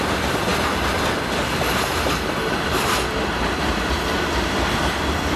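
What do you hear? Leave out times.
M62 diesel locomotive's two-stroke V12 diesel engine running under load as it approaches and passes close by.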